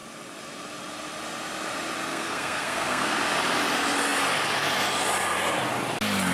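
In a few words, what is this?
motorcycle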